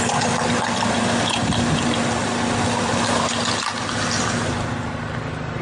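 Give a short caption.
A car tyre rolling slowly over a brick of dyed floral foam, crushing it with scattered crunches and crackles.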